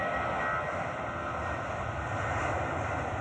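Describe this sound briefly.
Jet engines of a LATAM Airbus A320 running steadily as the airliner rolls along the runway.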